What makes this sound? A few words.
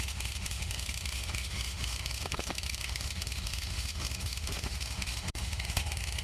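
car exhaust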